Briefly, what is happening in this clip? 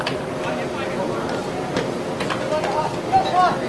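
Voices calling out across a lacrosse field: scattered short shouts and chatter from players and onlookers.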